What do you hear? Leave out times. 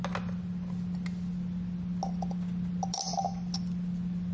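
Scattered light clicks and clinks of eggshells against the hard plastic measuring cup of an electric egg cooker as the eggs are pricked on its pin.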